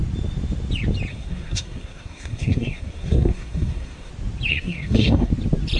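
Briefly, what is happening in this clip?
Lovebirds chirping.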